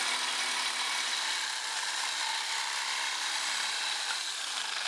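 Reciprocating saw cutting through a metal railing post, running steadily with a high whine over the rasp of the blade.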